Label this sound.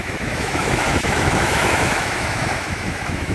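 ocean waves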